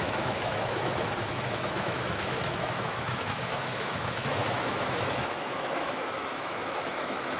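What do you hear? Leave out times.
Roco HO-scale model NS 1100 electric locomotive pulling passenger coaches along the track: a steady running noise from its small electric motor and wheels.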